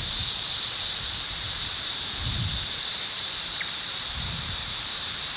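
Steady, high-pitched chorus of insects, with a couple of soft low rumbles of wind on the microphone.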